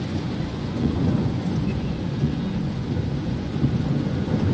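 Heavy rain pouring on a car's windscreen and roof, heard from inside the cabin: a steady, dense hiss with a low rumble underneath.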